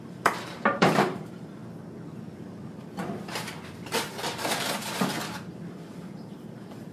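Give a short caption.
Cookware being handled on a kitchen stovetop: a pan and utensils clatter and scrape in three bouts.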